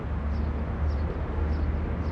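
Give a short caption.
Outdoor street ambience.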